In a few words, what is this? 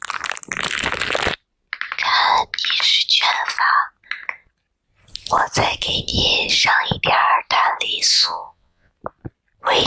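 bubble wrap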